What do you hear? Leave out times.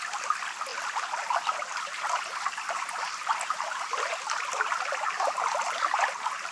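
Small stream flowing steadily, a continuous faint babbling of water with many tiny splashes and gurgles.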